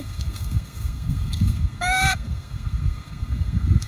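A baby long-tailed macaque gives one short, high-pitched squeal about two seconds in.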